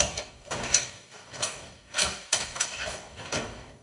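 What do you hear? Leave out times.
Hex key clicking and scraping on a bolt as it is turned by hand into a motorcycle crash-bar mount.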